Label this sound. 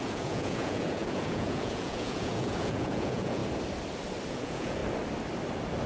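ocean waves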